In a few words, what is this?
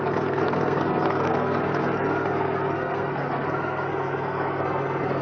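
motorcycle engine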